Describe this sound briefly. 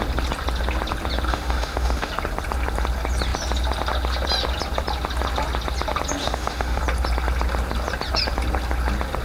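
Water trickling and splashing from bamboo fountain spouts into a clay bowl and pool.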